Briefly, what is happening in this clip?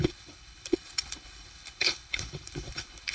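Plastic Lego bricks clicking and tapping as they are handled and pressed together: scattered small clicks over near silence.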